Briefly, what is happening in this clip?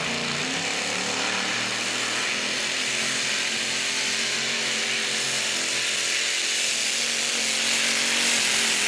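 Modified pulling tractor engines running flat out under load while pulling the weighted sled, loud and dense.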